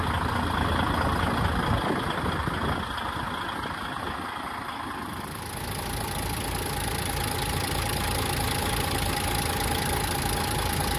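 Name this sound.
truck engine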